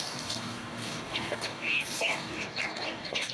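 Dry grass and dead leaves rustling and crackling as hands scrabble through them on the ground, a steady scratchy rustle with scattered small crackles and a few short faint high sounds.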